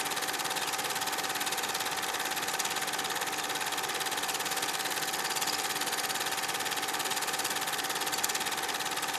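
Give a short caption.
Super 8 film projector running: a steady mechanical whirring clatter with a constant tone over it.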